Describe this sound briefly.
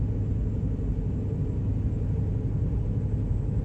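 Straight-piped Detroit Diesel Series 60 engine of a Peterbilt 379 running steadily at highway cruise, a constant low drone heard from inside the cab along with road noise.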